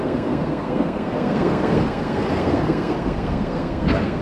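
Sea surf surging and washing among concrete tetrapod breakwater blocks, with wind buffeting the microphone.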